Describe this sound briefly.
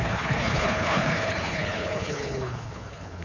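Mercedes-Benz 290 GD's five-cylinder diesel engine working through snow as the vehicle drives towards and past the camera, its note rising and falling as it builds to a peak.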